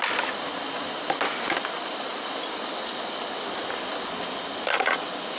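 Steady high-pitched buzz of insects, with a few sharp clicks: two near the start and a quick cluster about four and a half seconds in.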